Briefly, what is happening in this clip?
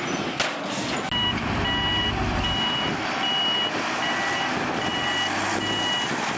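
12-wheel dump truck's diesel engine running while the raised tipper bed dumps a load of dirt.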